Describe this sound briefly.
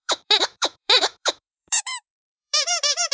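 Squeaky dog toy squeezed repeatedly.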